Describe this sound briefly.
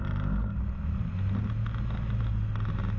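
Challenger II ultralight's engine and propeller running steadily while the plane taxis on the runway, the engine speed shifting up and down a little now and then. It is heard close up from a camera mounted on the aircraft.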